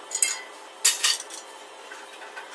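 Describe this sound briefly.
Copper refrigerant pipework on an air-conditioner outdoor unit being cut with hand snips and bent and pulled loose by hand: a dense run of sharp metallic clicks and clinks, coming in clusters with a few short pauses.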